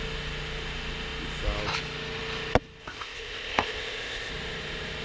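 Steady hum of ship engine-room machinery with a constant tone. A sharp click about two and a half seconds in is followed by a quieter hum, and another short click comes about a second later.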